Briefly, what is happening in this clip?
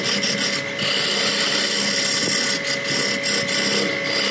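Wood lathe running with a turning tool cutting a spinning wooden spindle. The cut makes a rasping scrape full of rapid, irregular clicks as shavings peel off, over a steady high hum from the machine.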